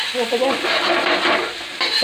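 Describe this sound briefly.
Finely chopped aromatics sizzling in hot oil in an iron kadai while a metal spatula stirs and scrapes them around the pan, the scraping coming in repeated wavering strokes.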